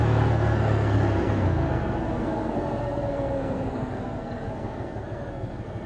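Ducati Monster 620's air-cooled L-twin engine heard from the rider's seat while riding: a strong low engine note at first, then the note falls and the sound fades steadily as the bike slows toward a red light.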